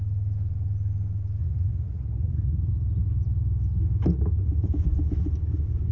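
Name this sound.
boat engine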